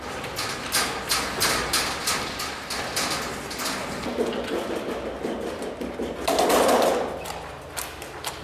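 Footsteps of several people running and stepping on a hard floor and a metal staircase: a quick run of sharp knocks and thuds, several a second, thinning out later, with one louder, fuller burst about six and a half seconds in.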